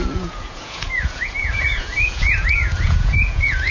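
A songbird singing a quick run of whistled notes, each dipping in pitch and sweeping back up, several a second from about a second in.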